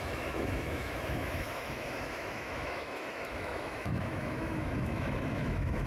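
Steady rushing of sea and wind. From about three and a half seconds in, a low rumble and wash joins it as a wave curls and breaks close to the water's surface.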